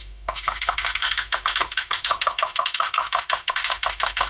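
Stirring acrylic pouring paint in a cup, a stick clicking rapidly and evenly against the cup wall, roughly eight to ten clicks a second. This is the paint being mixed to make it runnier.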